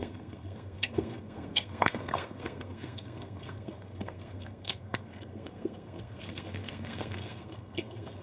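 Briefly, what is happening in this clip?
A person chewing and biting pani puri, with irregular sharp crunches of the crisp puri shells.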